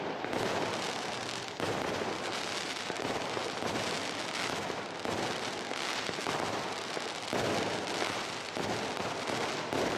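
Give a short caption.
Aerial fireworks display: shell bursts going off in quick succession, with no pause and the noise never dying down between the bangs.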